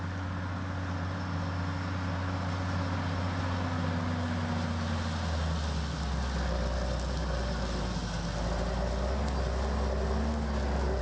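John Deere 7920 tractor's six-cylinder diesel engine running steadily under load as it pulls a tine harrow through stubble past close by. The engine note drops a little about halfway through as the tractor goes past.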